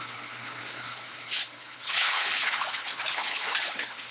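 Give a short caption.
Aquaponics tank water running with a steady pump hum underneath.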